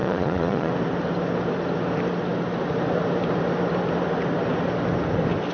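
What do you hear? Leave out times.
Motorboat engine running steadily, a constant low hum under wind and water noise.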